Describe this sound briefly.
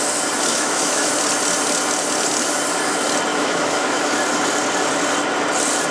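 Metal lathe running steadily with a constant hum.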